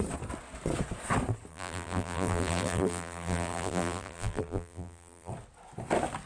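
Cardboard being handled: a product box is pulled out of a corrugated shipping carton, with irregular scraping, rubbing and knocking of cardboard on cardboard.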